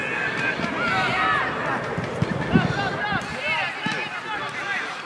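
Football players calling and shouting to each other across the pitch, many high-pitched voices overlapping, with one thud of a ball being kicked about two and a half seconds in.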